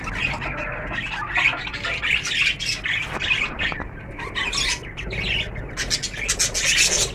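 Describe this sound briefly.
A flock of budgerigars chattering and chirping continuously, a dense mix of warbles and quick sharp calls.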